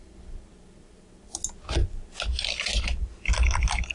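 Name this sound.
computer keyboard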